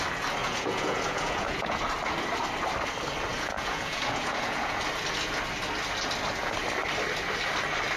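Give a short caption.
Water gushing and splashing in a drain pipe being flushed during high-pressure cleaning.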